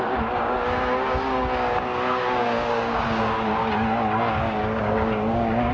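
Lada Samara rally car's engine running hard at high revs as the car drives through a corner and past, its note wavering with small rises and dips.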